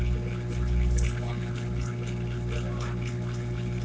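Steady low electrical hum with faint scattered ticks and rustles, and a stronger low rumble during the first second or so.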